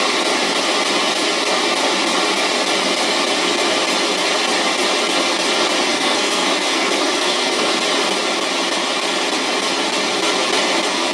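P-SB11 spirit box hissing with steady radio static as it sweeps through stations every 300 milliseconds, with faint rapid ticks as it steps.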